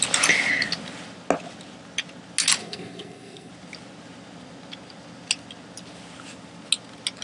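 Plastic Lego Technic pieces clicking and rattling as a hand-built Lego gun is handled: a handful of sharp, separate clicks spread over several seconds, with soft rustling near the start and again near the end.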